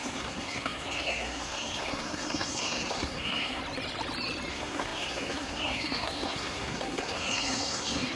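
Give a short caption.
A stream or brook running steadily, a continuous babbling trickle of water.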